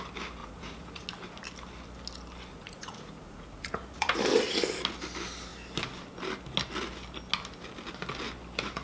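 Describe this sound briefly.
Close-up crunching and chewing of a mouthful of Reese's Puffs cereal, with a metal spoon clicking and scraping against a plastic bowl.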